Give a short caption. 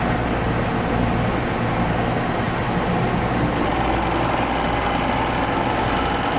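Bridgeport milling machine running steadily.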